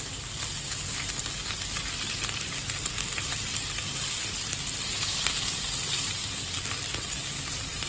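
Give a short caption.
Lamb cutlets frying in a cast-iron skillet: a steady sizzling hiss scattered with many small crackling pops.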